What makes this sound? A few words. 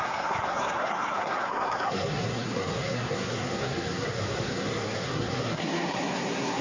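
stream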